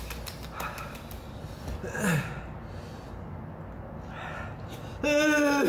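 A man's short, loud, high-pitched startled cry near the end, held for about half a second. A few faint clicks come before it.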